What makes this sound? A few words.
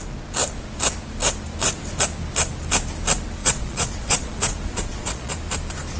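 marker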